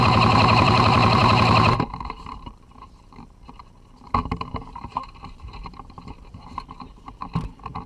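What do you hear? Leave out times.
Rustling and clicking from a player moving over dry leaves and snow.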